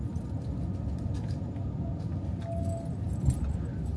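Brakes of a Tesla Model X making a brief squeak about two and a half seconds in, with a few light clicks over a low, steady vehicle hum.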